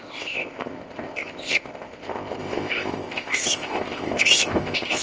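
Rhesus macaques jostling over a box of biscuits: short high squeals several times, over a steady crackling rustle of scuffling and feeding.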